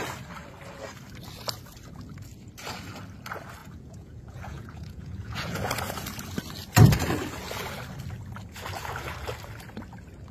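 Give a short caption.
Water splashing and sloshing as a landing net is dipped among crowded catfish thrashing at the surface, in irregular surges. A few sharp knocks stand out.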